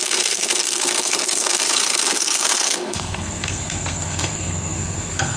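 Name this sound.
powder pouring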